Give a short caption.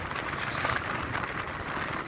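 TVS Raider 125's single-cylinder engine and tyres running at speed, largely covered by a steady rush of wind over the microphone.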